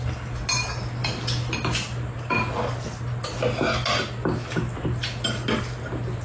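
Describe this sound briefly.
Spoons and metal chopsticks clinking and scraping against ceramic bowls during a meal, in scattered short clicks.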